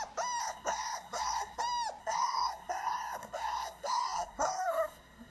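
A run of about eleven high-pitched squeaks, each rising and falling in pitch, about two to three a second, ending in one longer downward slide.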